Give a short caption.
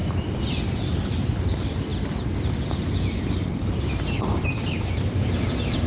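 Many short, high bird chirps and calls scattered throughout, over a steady low rumble.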